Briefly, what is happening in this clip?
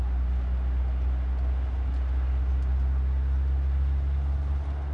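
Car engine running steadily: a continuous low hum with no gear changes or revving.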